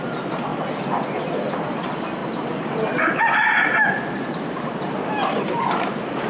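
A rooster crows once, loudly, about two and a half seconds in, with a weaker call near the end. Many short, high chirps run throughout.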